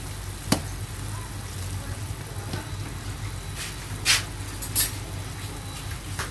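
Luffa soup simmering in an aluminium wok, stirred with a metal spatula. The spatula knocks sharply against the wok once, about half a second in, and two short scraping noises follow a little past halfway, over a steady low hum.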